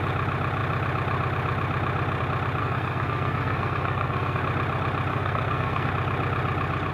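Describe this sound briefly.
Vintage engines running steadily.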